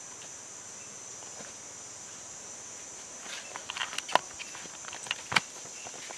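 Steady high drone of insects, like crickets, with a scatter of short scuffs and taps of footsteps on a sandy concrete floor starting about three and a half seconds in.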